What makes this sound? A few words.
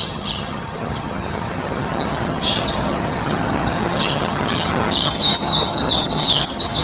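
bird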